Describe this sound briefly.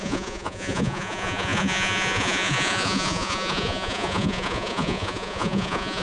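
Wind blowing across the microphone during a developing storm.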